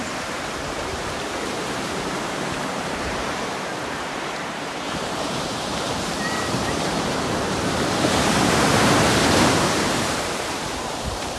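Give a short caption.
Ocean surf washing up a beach.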